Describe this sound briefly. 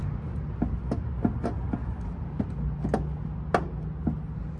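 Irregular sharp clicks and knocks of hands handling parts, clips and wiring on a motorcycle frame.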